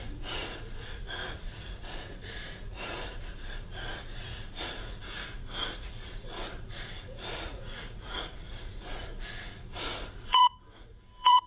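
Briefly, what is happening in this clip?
A man breathing hard and rapidly through kettlebell snatches.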